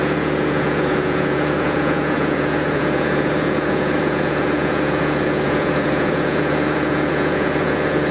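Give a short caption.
Steady drone of a light high-wing aircraft's engine and propeller in level flight, heard from inside the cabin. It stays even in pitch and loudness throughout.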